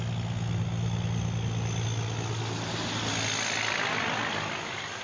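Semi-truck's diesel engine running with a steady low hum as the truck drives along the road, with a hiss that swells about two-thirds of the way through.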